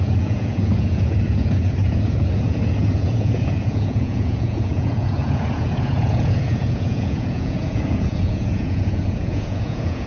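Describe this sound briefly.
Double-stack intermodal container train rolling past: a steady rumble of steel wheels on rail with clickety-clack over the rail joints.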